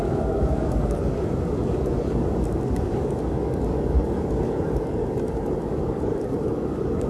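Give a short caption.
Storm ambience: a steady, deep rumble of wind and storm noise.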